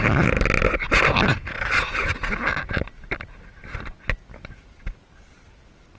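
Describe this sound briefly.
Handling noise on the camera as it is picked up and moved: rubbing, scraping and knocks on the microphone.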